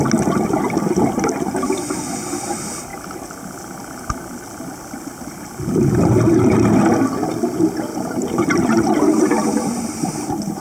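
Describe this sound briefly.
Scuba diver's regulator breathing underwater: exhaled bubbles burbling out in three long bursts, one per breath, with quieter gaps between them.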